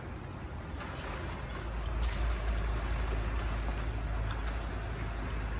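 Wind buffeting the microphone: a steady low rumble with an even hiss of outdoor noise, and a faint click or two.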